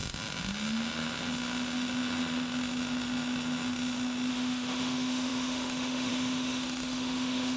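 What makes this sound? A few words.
fume extractor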